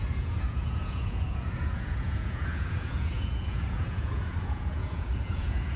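Outdoor background ambience: a steady low rumble, like distant city traffic, fading in just after the start and then holding steady.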